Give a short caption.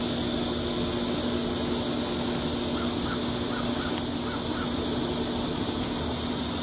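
Outdoor evening ambience by a lake: a steady high-pitched chorus of insects over a low steady hum.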